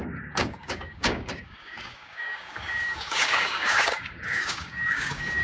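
Wind buffeting and handling noise on a handheld phone microphone, in several sudden rushes. From about halfway through, a short high beep repeats about twice a second.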